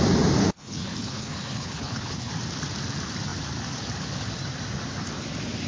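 Muddy flash-flood water rushing in a steady, even roar of noise. It cuts out for an instant about half a second in and then carries on somewhat quieter.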